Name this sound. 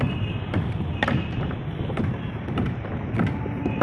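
knocking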